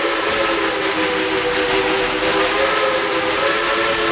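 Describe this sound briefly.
Narrow-gauge steam train heard from an open coach while moving.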